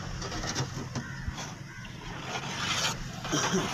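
A few faint clinks and scrapes of a long-handled metal scoop digging hot ash and embers out of a tandoor pit and tipping them into a metal karahi.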